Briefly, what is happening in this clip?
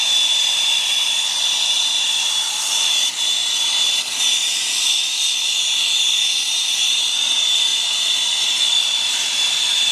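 Brazing torch flame heating a copper refrigerant line joint: a steady hiss with a continuous high whistle.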